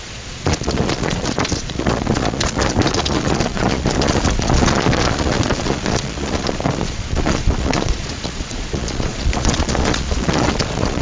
Tempelhofer Feld, Berlin, Deutschland - fluttering barrier tape
the barrier tape around a small grasland und a tree flutters in the a moderate breeze.
(tech: SD702 2xNT1a)